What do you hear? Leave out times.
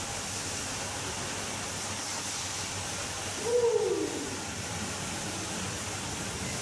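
Steady rushing noise of car-wash equipment running in the background.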